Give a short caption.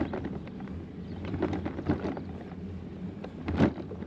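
Irregular knocks and rattles from heavily loaded touring bicycles being handled over rough ground.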